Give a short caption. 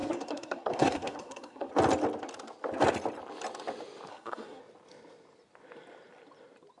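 1937 Scott two-stroke twin being kicked over again and again without catching.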